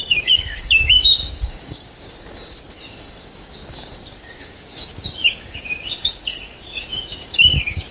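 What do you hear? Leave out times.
Several songbirds chirping and singing, many short high calls overlapping.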